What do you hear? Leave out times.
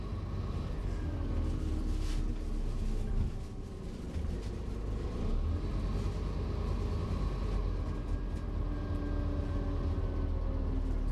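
Scania N230UD double-decker bus on the move, heard from inside the passenger saloon: a steady low diesel engine rumble with road noise and faint whines that rise and fall.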